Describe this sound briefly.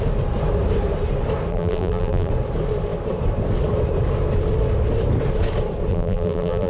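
Steady wind on the microphone and low road noise while riding a bicycle through city streets, with a faint steady hum in the latter part.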